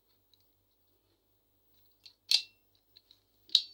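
Metal (iron) motorcycle phone holder being handled, its parts clicking and clacking: a few faint ticks, then one loud sharp clack about two and a half seconds in and two more near the end.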